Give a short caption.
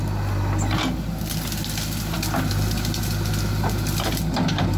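JCB 3DX backhoe loader's diesel engine running steadily under working load.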